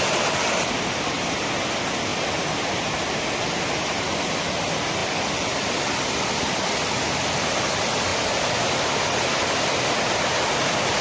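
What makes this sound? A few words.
waterfall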